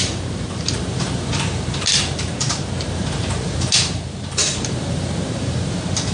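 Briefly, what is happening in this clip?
Plastic caps of a Farnsworth-Munsell hue test being set into their plastic tray: several light clicks and taps, spaced irregularly, over a steady low hum.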